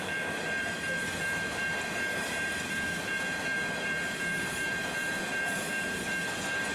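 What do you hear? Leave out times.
Coal hopper wagons of a freight train rolling past at a level crossing, their steel wheels running on the rails in a steady noise that does not let up. A steady high-pitched tone sounds over it the whole time.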